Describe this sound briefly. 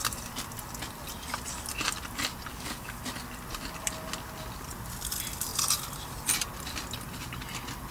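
Close-up biting and chewing of crispy fried chicken wings, a run of small crunching clicks.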